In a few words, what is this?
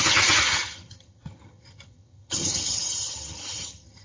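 slime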